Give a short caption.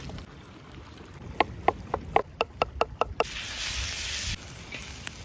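Chef's knife slicing mushrooms on a wooden cutting board.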